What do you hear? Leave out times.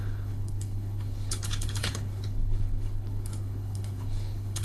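Computer keyboard keys and a mouse clicking at irregular intervals.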